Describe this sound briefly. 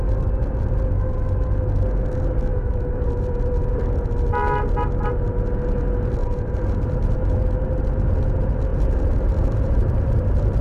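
A car driving on a winding road, heard from inside the cabin: a steady rumble of engine and road with an engine note that rises and falls a little.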